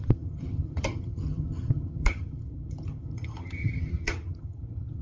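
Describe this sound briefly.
Chicken pieces being mixed by hand in a glass bowl of thick marinade.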